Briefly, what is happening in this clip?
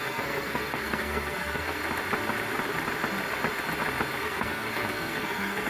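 Electric stand mixer running steadily, its beater turning through creamed butter and sugar as eggs are added.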